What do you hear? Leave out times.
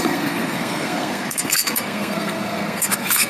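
Metal clutch plates and rings of a Carraro transmission clutch pack clinking against each other and the steel clutch drum as they are fitted by hand, in several short clusters of sharp metallic clicks.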